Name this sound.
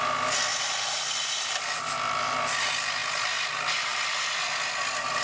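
belt grinder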